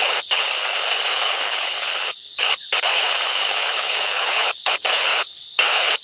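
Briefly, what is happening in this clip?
Handheld two-way radio (Motorola XiR P3688) hissing with loud static that keeps cutting out in many brief gaps.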